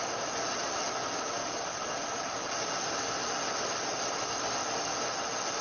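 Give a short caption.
Milling machine end mill cutting chrome-plated 1045 steel.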